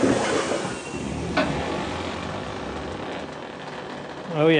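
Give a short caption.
Triumph NTB-550 tire changer demounting a large mud tire: a few clanks of the bar and tire first.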